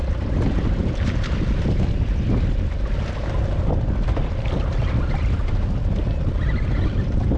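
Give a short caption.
Wind rushing over the microphone on open water.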